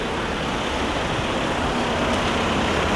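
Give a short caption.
Road traffic noise from cars driving past, a steady rush of engines and tyres that grows slowly louder as a van draws up close alongside.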